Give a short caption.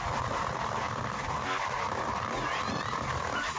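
Small handheld rotary tool with a wire brush bit scrubbing rust off the threaded rods of a rusty steel turnbuckle: a steady motor whine with a scratchy rasp of wire bristles on metal.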